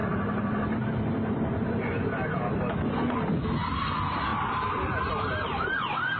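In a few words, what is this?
police siren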